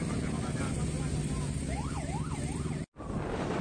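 Many motorcycle engines running as a convoy passes. About two seconds in, a siren sweeps rapidly up and down a few times. The sound drops out abruptly just after three seconds, then resumes as steady engine and road noise.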